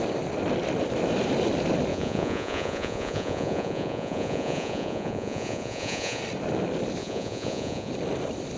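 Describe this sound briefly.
Wind rushing over the microphone of a skier going downhill, mixed with the hiss of skis sliding over groomed snow; the rush swells and eases several times.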